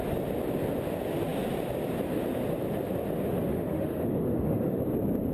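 Airflow in paraglider flight buffeting the camera's microphone: a steady low rumble of wind noise.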